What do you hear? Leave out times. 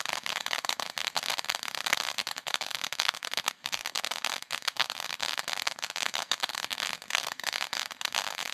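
Howler Fountain consumer fountain firework burning with a loud, steady rushing hiss.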